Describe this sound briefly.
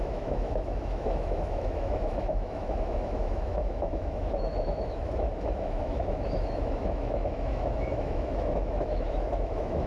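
Durango & Silverton narrow-gauge passenger train running on the track, a steady rumble of wheels and cars heard from aboard.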